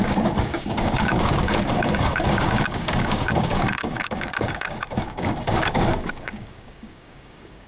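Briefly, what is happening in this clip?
Wire-grid cube storage shelving loaded with a full plastic water container, shaken hard by hand: continuous rattling and clanking of the wire panels and their connectors, with sharp knocks as the load shifts.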